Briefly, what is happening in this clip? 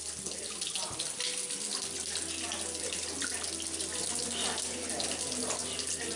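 Steady running water, splashing into a koi pond.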